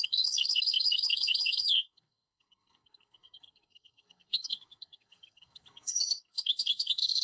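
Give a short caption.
European goldfinch singing.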